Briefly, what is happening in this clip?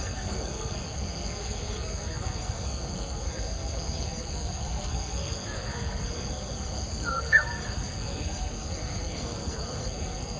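Tropical forest ambience: a steady high insect drone with scattered short bird chirps and calls, a few of them quick whistled sweeps, over a steady low rumble.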